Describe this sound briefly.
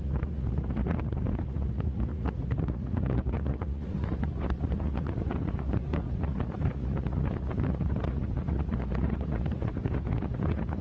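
Heavy wind buffeting the microphone on an open boat, a loud, steady rumble with constant crackling gusts.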